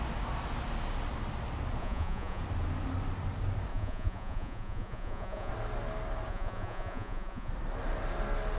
Zürich West, Schweiz - Brücken am Toni-Areal
Brücken am Toni-Areal, Zürich West
Zürich, Switzerland, 31 December 2014